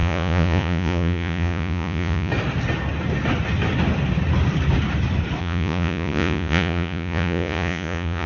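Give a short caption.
Container freight train rolling past: steady rumble of steel wheels on the rails.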